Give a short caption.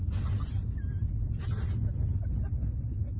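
Husky vocalizing in short loud outbursts over the low rumble of a moving car's cabin. After an abrupt cut, a dog's claws clatter in quick clicks and scuffs as it runs across a laminate floor.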